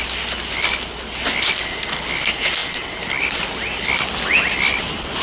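Night-time woodland ambience of small frogs calling with short rising chirps, over a low hiss, with scattered brief rustles and snaps in the undergrowth.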